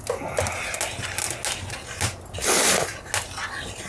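Kitchen utensils clicking and knocking against cookware about seven times, with one short hiss a little under three seconds in.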